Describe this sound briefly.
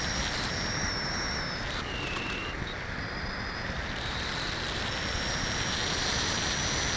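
Steady rush of air over the microphone of a keychain camera mounted on a Cularis RC glider in flight, with thin high whines that drift in pitch and come and go.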